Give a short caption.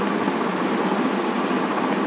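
Steady low background noise of the room: an even hiss with a faint steady high hum, unchanging throughout.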